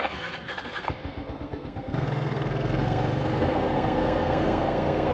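Motorbike engine running while riding, with wind buffeting the microphone. It starts suddenly, sounds choppy at first, becomes louder and steadier about two seconds in, and cuts off abruptly near the end.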